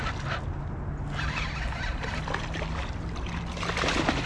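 A hooked bass thrashing and splashing at the water's surface near the bank as it is reeled in, in two bursts: about one and a half seconds in and again near the end.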